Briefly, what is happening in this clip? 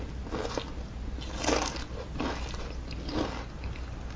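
Close-miked chewing of a mouthful of crispy fried chicken.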